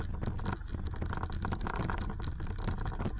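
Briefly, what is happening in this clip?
Loud, steady low rumble with a constant crackle: wind and handling noise on the microphone of a camera carried at walking pace.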